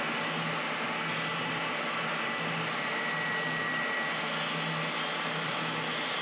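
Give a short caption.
Oscillating drum sander running with a steady high whine and a low, regular pulsing while a small wooden block is pressed against its sanding drum.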